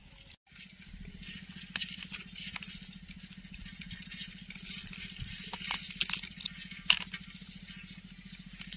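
Small pond crabs being broken apart by hand: scattered crackles and sharp snaps of shell. A steady low hum starts about half a second in and runs beneath it.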